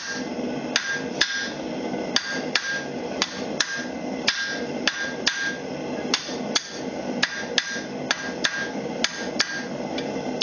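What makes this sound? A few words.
hammer on anvil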